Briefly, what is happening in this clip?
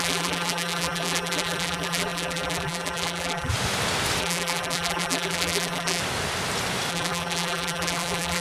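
Heavy rain pouring down steadily in a severe thunderstorm.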